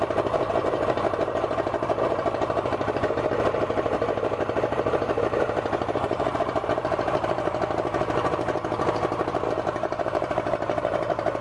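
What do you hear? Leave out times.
Yamaha 70 HP two-stroke three-cylinder outboard engine running steadily at idle with its cowling off, with no revving.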